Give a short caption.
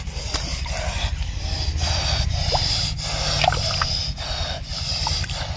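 Hands groping through mud and shallow muddy water, with soft wet squelching and splashing, and a few faint short chirps now and then.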